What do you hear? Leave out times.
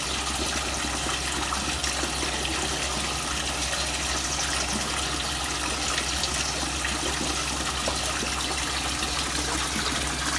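Steady trickle of running water in a koi pond.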